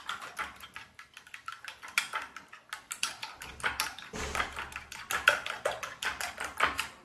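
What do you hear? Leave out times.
A metal spoon beating egg in a small ceramic bowl.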